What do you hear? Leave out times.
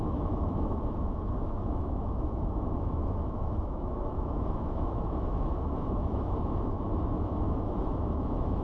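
Steady in-cabin sound of a V6 car cruising at highway speed: an even engine drone mixed with tyre and road noise, with no revving.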